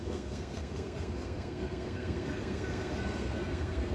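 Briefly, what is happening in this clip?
Freight cars of a BNSF manifest train rolling past, a steady rumble and clatter of steel wheels on rail that grows louder.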